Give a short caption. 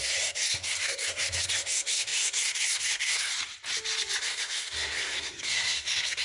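Sandpaper rubbed by hand over sandblasted oak in quick back-and-forth strokes, matting and smoothing the roughened grain before lacquering.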